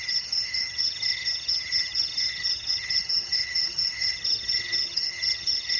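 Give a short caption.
A chorus of night insects, crickets among them, calling steadily.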